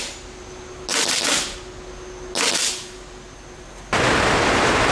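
Evanix Giant PCP air rifle firing on full auto at about ten shots a second, in two short bursts of about half a second each, a second and a half apart, with the end of another burst at the very start. About four seconds in, a steady hiss of heavy rain starts.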